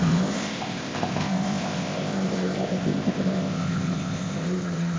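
Suzuki Jimny's engine revving under load as the 4x4 drives through a muddy water hole. The pitch climbs in the first half second, dips, then holds high and steady.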